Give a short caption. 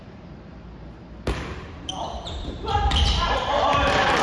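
Soft volleyball being hit and bouncing in a gym hall.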